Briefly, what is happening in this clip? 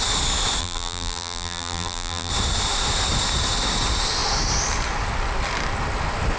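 Wind buffeting the microphone of a helmet-mounted camera on a road bike riding into a headwind.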